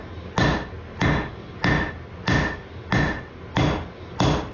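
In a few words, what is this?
hammer on anvil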